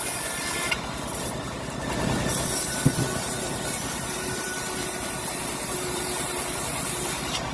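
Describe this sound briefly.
Home-built bandsaw ripping a plank of dry teak lengthwise.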